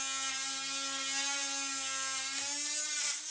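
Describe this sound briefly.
Oscillating multi-tool (multizaag) run at full speed with its saw blade cutting into a wooden board.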